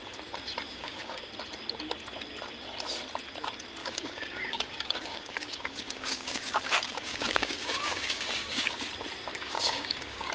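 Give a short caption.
Two puppies eating from a plastic bowl: faint, irregular chewing and smacking, with small clicks of muzzles and teeth against the bowl.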